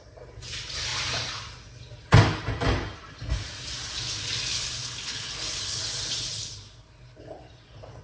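Kitchen tap running into a sink in two spells, a short one and then a longer one of about three seconds. Between them come a few sharp clunks of things knocked against the sink.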